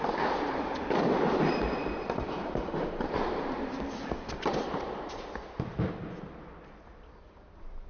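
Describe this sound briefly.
Tennis rally: a ball struck back and forth by rackets.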